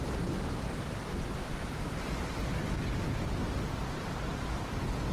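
Steady rain falling, an even, dense hiss, with the tail of a low thunder rumble dying away at the start.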